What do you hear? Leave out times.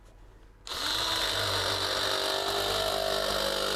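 Handheld electric sheet-metal shear running and cutting a round blank out of sheet metal.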